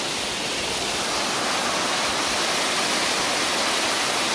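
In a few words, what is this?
stream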